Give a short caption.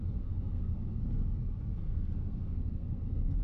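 Low rumble of a moving city bus.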